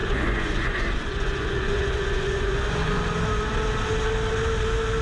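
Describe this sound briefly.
Pro Truck racing engine running hard at speed, heard from on board the truck over steady wind and road rush.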